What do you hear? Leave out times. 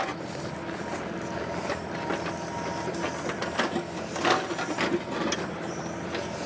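John Deere 2038R compact tractor's three-cylinder diesel engine running steadily under hydraulic load as the backhoe boom pushes on the ground to shift the tractor. A few sharp metal knocks from the backhoe linkage and bucket are heard along the way.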